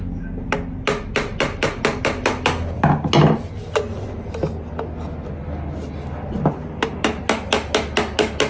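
A screwdriver, its blade set against the edge of a brass barometer bezel, being tapped on the butt of its handle with a second screwdriver's handle. The taps come quick and sharp, about three a second, then pause for a few seconds near the middle before a second run: this is working the press-fit bezel rim loose from the case.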